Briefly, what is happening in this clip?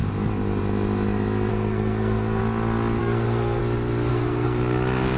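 Yamaha R15 sport bike's single-cylinder engine accelerating through the gears.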